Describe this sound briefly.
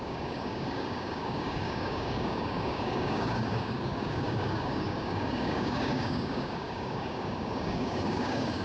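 Passenger coaches of an Indian Railways InterCity superfast express passing close by at speed. The wheels rumble and clatter on the rails.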